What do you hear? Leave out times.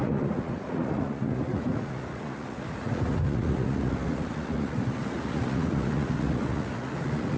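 Heavy rain pouring steadily, with low thunder rumbling and swelling several times underneath.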